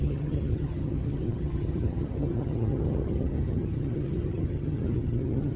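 Freight train rolling past: a steady, loud low rumble of the cars on the rails.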